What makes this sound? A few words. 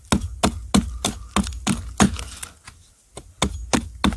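hatchet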